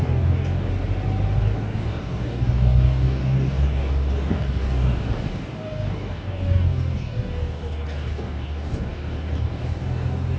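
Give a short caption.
Volvo B5LH hybrid bus on the move, heard inside the saloon: a deep engine and road rumble that swells and fades, with a faint whine that slides down and back up in pitch as the bus slows and picks up speed.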